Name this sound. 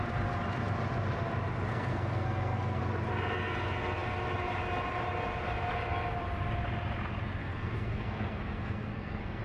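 freight train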